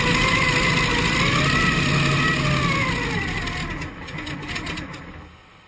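Vintage Oh Boy Oberto hydroplane's engine running hard under an onboard rush of wind and water, then falling in pitch about two and a half seconds in as the throttle comes off. The sound fades with a quick patter of crackles, and is low by the end with one last click.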